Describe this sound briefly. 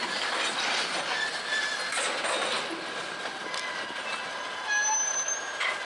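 Freight train passing close by at a grade crossing: the diesel locomotives, led by Norfolk Southern's Virginian-heritage unit, rumble past and the cars roll by, with wheels clacking over the rail joints, a steady high wheel squeal and a few sharp clanks.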